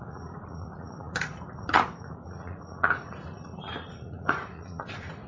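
A spatula stirring chickpea curry in a nonstick kadai, scraping and knocking against the pan about seven times at uneven intervals.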